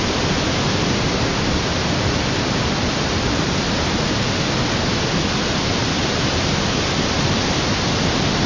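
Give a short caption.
Steady rush of small waterfalls and cascades pouring over boulders in a rocky mountain stream.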